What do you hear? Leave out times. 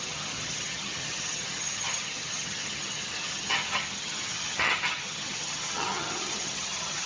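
Steady hiss with a low hum, like machinery running in a workshop.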